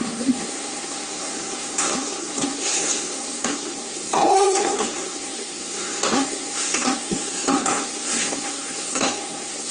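A spatula stirring thick pumpkin chutney in a stainless steel kadai: irregular scrapes and knocks against the pan, a few of which set the steel ringing briefly, over a steady sizzle of the hot mixture.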